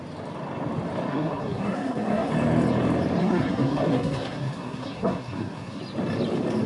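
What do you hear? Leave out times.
Vintage double-deck electric tramcar running past on street track, its wheels rumbling on the rails with a low hum from the running gear.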